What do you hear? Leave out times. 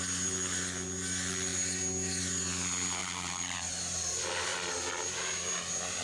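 Radio-controlled helicopter in flight: rotor and drive running steadily with a high steady whine.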